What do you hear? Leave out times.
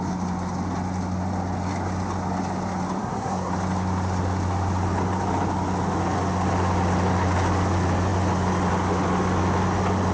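Kubota DC-70 Plus rice combine harvester running steadily at work, its diesel engine humming under the rattle of the machinery.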